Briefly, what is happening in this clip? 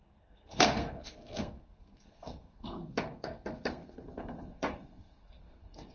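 Table football in play: the hard ball and plastic player figures clacking, and the rods knocking, in quick irregular knocks.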